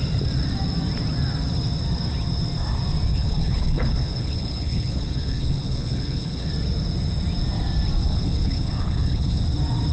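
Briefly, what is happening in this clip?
Insects chirring steadily at several high pitches, typical of crickets on a late-summer evening, over a low rumble.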